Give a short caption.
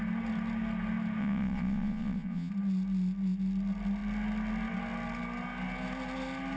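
Peugeot 205 F2012 hillclimb car's engine at high revs, heard from inside the cabin.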